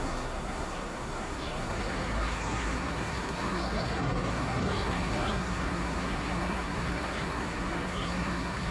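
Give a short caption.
Steady low rumble of city traffic.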